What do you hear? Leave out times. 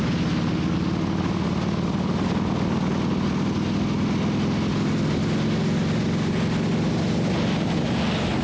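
Motorcycle running steadily at cruising speed, with a constant rush of wind and road noise over the engine's low hum.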